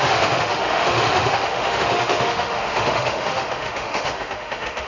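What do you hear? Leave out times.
Electric multiple-unit train crossing a steel girder railway bridge.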